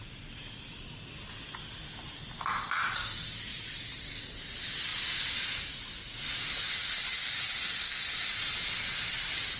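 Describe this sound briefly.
CO2 BB pistol firing a few sharp shots.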